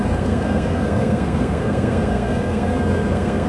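GMC Sierra's 5.3-litre V8 idling with a steady low running sound, with a thin, steady high-pitched tone over it.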